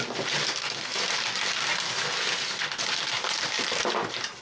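Hands rummaging through shredded paper packing filler in a cardboard box: continuous rustling.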